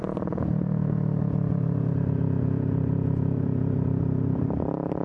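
Engine and exhaust of a Honda Supra underbone motorcycle fitted with a Kawasaki Ninja 250 engine, running steadily on the move; it gets louder about a second in and eases back near the end.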